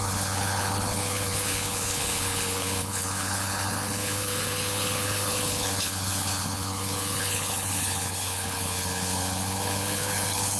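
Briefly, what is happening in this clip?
Backpack brush cutter's small petrol engine running at working speed while cutting weeds, its pitch dipping and rising slightly with the load.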